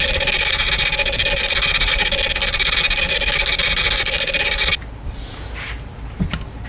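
Small hand file rasping in rapid back-and-forth strokes on the carbon-steel spine of a Mora Companion knife, filing the rounded spine flat so it will strike a ferro rod. The filing stops abruptly about four and a half seconds in, leaving only a few faint clicks.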